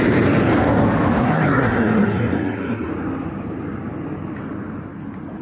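A broad rumbling noise that is loudest in the first second or so and slowly fades away, over a steady high insect trill typical of crickets.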